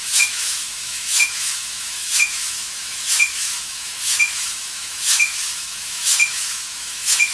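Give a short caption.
Wire brushes swept in continuous circles on a coated drum head, a steady swish that swells and eases with each beat as pressure is put on the brushes.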